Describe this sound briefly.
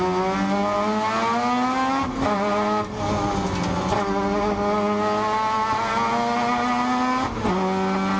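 Mazda RX-7 race car's 13B rotary engine heard from inside the cabin.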